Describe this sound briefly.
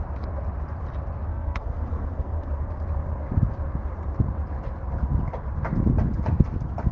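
Black beef cattle shuffling and stepping in a muddy pen: irregular dull thuds over a steady low rumble, with no calls.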